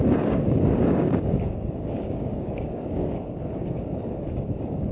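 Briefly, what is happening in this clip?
Mountain wind buffeting a GoPro's microphone.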